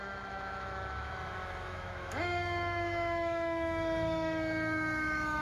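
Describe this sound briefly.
A 2004 American LaFrance Eagle fire engine's siren pulling out on a call.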